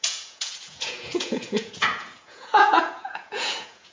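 A woman chuckling softly, with a few light clicks of a tossed cat kibble bouncing along the hard hallway floor, the sharpest just after the start.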